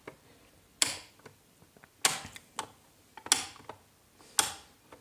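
A 6-amp rocker light switch clicked on and off about once a second, five sharp clicks in all, switching a bulb on and off to test the new switch-to-bulb-holder wiring.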